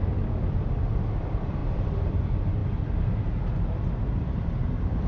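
Steady road noise from highway traffic and idling vehicle engines, a continuous low rumble with no distinct events.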